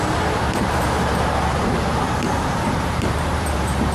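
Laptop keys or trackpad clicked now and then: four separate sharp clicks spread unevenly over a steady low hum.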